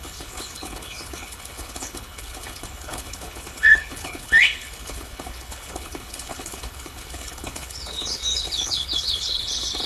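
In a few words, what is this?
bobwhite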